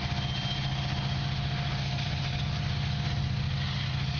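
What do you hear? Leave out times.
Diesel-electric freight locomotive engine running with a steady low rumble and a faint steady whine as the train moves slowly away.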